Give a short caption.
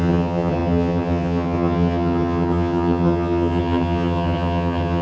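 MTR Kwun Tong Line metro train pulling into an underground station platform behind screen doors and braking: a steady rumble of wheels on rail with a faint whine that slowly falls in pitch as it slows.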